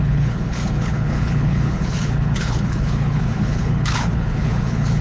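An engine running steadily, a low drone throughout, with several short scrapes of a shovel digging into wet soil and gravel.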